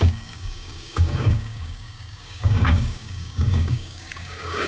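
A spoon stirring squid and sauce in a small nonstick frying pan, scraping and lightly knocking against the pan about once a second.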